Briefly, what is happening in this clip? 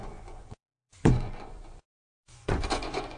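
An empty plastic-and-metal pig water-feeding barrel being rocked and struck.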